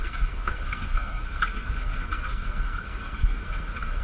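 Wind rumbling on the microphone out on open water, with a steady thin whine underneath and a few small knocks.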